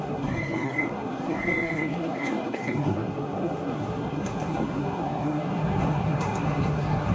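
Samsung CE117PC microwave oven's keypad beeping four times, two longer beeps and then two short ones. A little over two and a half seconds in, the oven starts up with a steady low hum.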